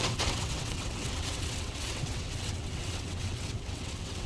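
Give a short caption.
Heavy rain beating on a car's roof and windshield, heard from inside the cabin over a steady low road rumble.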